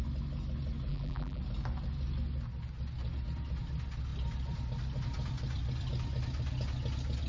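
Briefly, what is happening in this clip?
Classic car's engine running steadily at low revs across several short takes, with some revving, as the car is driven and backed in; the exhaust leaks at its unwelded joints.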